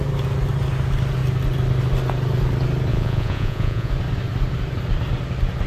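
A small engine running steadily at an even speed, its low hum setting in just after the start.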